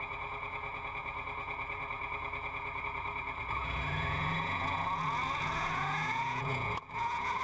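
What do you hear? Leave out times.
Motorcycle engine ticking over steadily at a standstill.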